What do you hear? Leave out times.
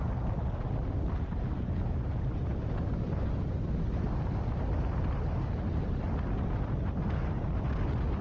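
Steady, loud wind buffeting the microphone together with road rumble from a vehicle travelling along a highway.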